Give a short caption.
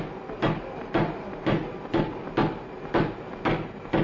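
Steady rhythmic mechanical knocking.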